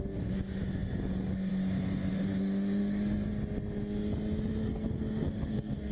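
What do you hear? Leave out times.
Kawasaki ZX-6R 636's inline-four engine running at speed.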